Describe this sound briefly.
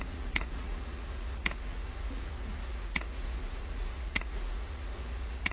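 Six sharp computer-mouse button clicks at irregular intervals, over a steady low hum.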